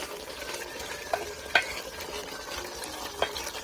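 A spoon stirring a thick, reduced soup in a metal saucepan, with the steady low sizzle of the simmering soup and three light knocks of the spoon against the pot.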